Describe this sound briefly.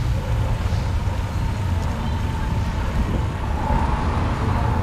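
Street traffic: motor vehicle engines running and passing, a steady low rumble that swells and fades as vehicles go by.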